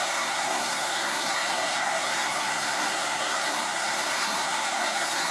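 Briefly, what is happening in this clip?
Steady hiss of steam from Southern Railway U class 2-6-0 steam locomotive No. 1638 as it stands ready to depart. There are no distinct exhaust beats.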